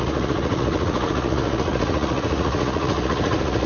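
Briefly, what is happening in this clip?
Engine-driven air compressor for hookah diving running steadily at an even pace, feeding air down the hose to the diver's mask.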